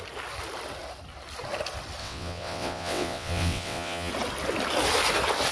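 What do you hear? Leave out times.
Shallow water sloshing and splashing as a person wades through it, with wind rumbling on the microphone.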